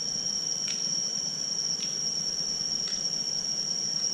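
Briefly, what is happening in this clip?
Steady, high-pitched insect drone, a continuous shrill trill.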